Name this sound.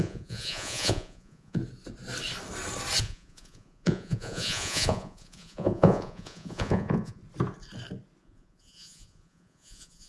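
hand plane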